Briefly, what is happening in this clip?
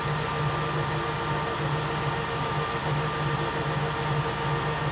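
Weiler Matador VS lathe running, its leadscrew turning: a steady machine hum with a few constant whining tones.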